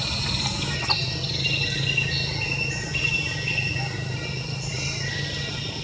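Chorus of forest insects: several steady high-pitched buzzing trills overlapping, each switching on and off every second or so, over a low steady hum.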